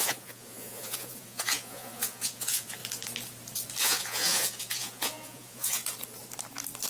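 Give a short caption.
Foil wrapper of a Magic: The Gathering booster pack crinkling as it is torn open and handled, in scattered bursts.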